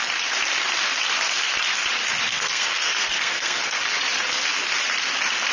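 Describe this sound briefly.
Theatre audience applauding steadily.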